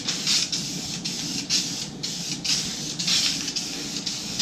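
Aerosol spray can of Metalcast paint hissing in a string of short, irregular spurts, some longer than others, as light coats are laid on.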